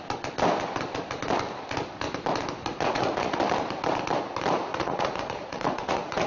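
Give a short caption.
A Blackfox 188-shot "W"-shaped fireworks cake (BFPC073) firing a rapid, continuous volley of shots and bursts.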